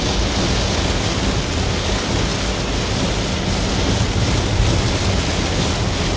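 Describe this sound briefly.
Heavy rain on a moving car and its tyres on a flooded freeway, heard from inside the cabin: a steady, even noise with a strong low rumble.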